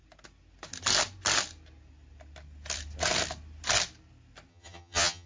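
Milwaukee Fuel brushless cordless impact wrench hammering on wheel lug nuts in about six short bursts, re-checking nuts that have already been tightened.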